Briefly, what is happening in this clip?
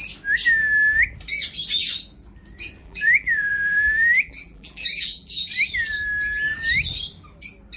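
Alexandrine parakeet calling loudly: a series of harsh screeches, each carrying a whistled note that dips and rises again.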